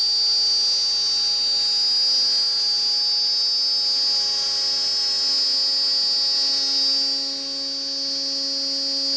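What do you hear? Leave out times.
AXYZ CNC router spindle milling sheet aluminium: a loud, steady machine whine made of several held tones.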